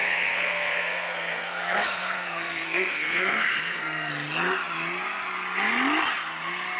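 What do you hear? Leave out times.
Nissan GQ Patrol engine revving hard up and down, over and over, as the four-wheel drive charges up a steep rutted dirt hill.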